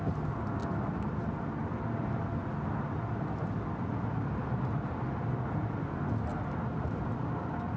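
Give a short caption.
Road and engine noise heard inside a car's cabin at highway speed.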